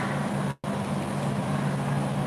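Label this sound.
bird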